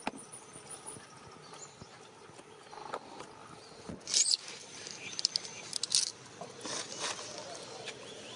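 Dry leaves crackling and rustling under a baby macaque as it crawls over them, in a few short bursts around the middle, over a faint outdoor background.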